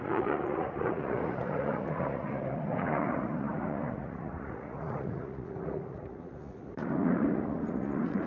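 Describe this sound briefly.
Kawasaki T-4 twin-turbofan jets flying past.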